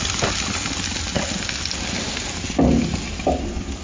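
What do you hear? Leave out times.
Cheeseburger patties sizzling on a gas grill, a steady frying hiss that slowly fades.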